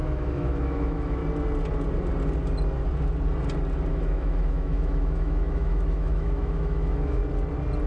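CAT 246D skid steer's diesel engine running steadily as the machine drives along, heard from on board. A faint whine over it dips a little and rises again near the end.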